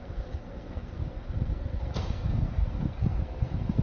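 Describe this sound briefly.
Wind buffeting the microphone: a low, uneven rumble that swells and falls.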